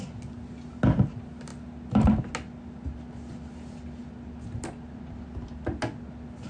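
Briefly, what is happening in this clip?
Irregular clicks and knocks of someone handling things at a desk.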